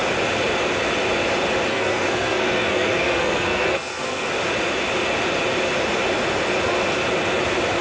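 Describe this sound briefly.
Steady hiss and hum of glassworks machinery: a rotary glass-forming machine running with its ring of gas burners lit.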